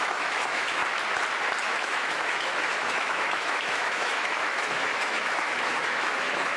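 An audience and the officials on stage applauding, a steady, sustained round of clapping.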